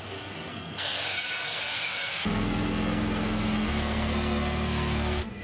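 A soldering torch hissing, then a corded reciprocating saw running for about three seconds as it cuts through wood framing, followed by a few sharp knocks near the end.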